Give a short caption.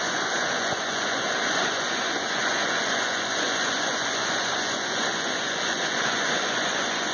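Small waves washing over a shallow sandy beach edge, a steady hiss of moving water with no distinct breaking surges.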